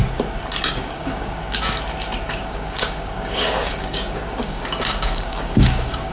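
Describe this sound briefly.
Eating at a table: scattered short clicks and taps of chopsticks against porcelain bowls and plates, mixed with the chewing and mouth sounds of people eating, over a faint steady hum.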